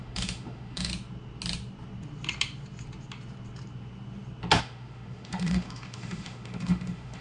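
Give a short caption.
Quantum Accurist baitcasting reel being cranked to wind braided line onto its spool under tension.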